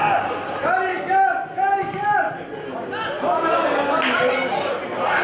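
Men shouting and calling out on and around a football pitch, with a long drawn-out call about half a second in. One sharp knock about three and a half seconds in.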